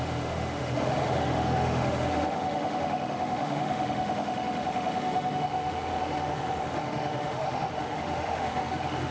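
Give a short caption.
Bridgeport-style milling machine cutting a metal plate with a carbide insert cutter, a steady grinding cutting noise with a held tone.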